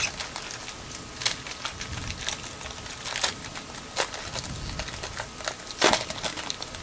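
Foil wrapper of a 2015 Bowman Football card pack crinkling and tearing as it is opened by hand: faint, irregular crackles, the loudest about five and a half seconds in.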